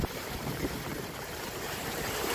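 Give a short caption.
Small, steep hillside stream rushing over rocks and grass, a steady rush of running water.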